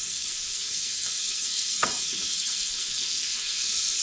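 Butter sizzling on high heat in a cast-iron skillet as a sandwich toasts in it: a steady high hiss. There is one sharp click about two seconds in.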